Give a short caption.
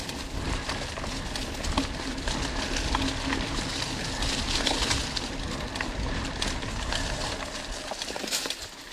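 Mountain bike riding over a rough forest trail: tyre noise and a steady rattle, with a few sharp knocks over bumps.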